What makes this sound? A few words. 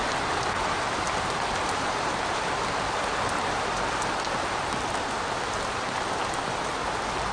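rain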